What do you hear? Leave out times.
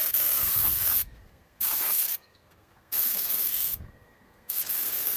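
Compressed-air gravity-feed paint spray gun spraying top coat in about six trigger-pull bursts of hiss, with short pauses between them.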